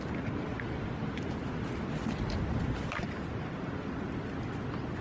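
Goats butting heads: one sharp knock about three seconds in, with a few lighter knocks and scuffs around it, over a steady low background rumble.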